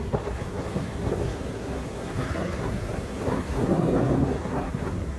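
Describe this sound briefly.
Ocean surf washing onto a beach, with wind buffeting the microphone.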